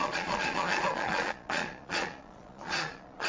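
File side of a combination rasp and file stroked by hand over a horn nock overlay on a wooden bow tip, rounding and shaping the horn. Rapid short scraping strokes for about a second and a half, then slower, separate strokes about two a second.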